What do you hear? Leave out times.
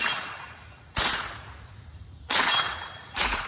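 Ruger 10/22 semi-automatic .22 LR rifle firing about a dozen shots, each trailing off briefly.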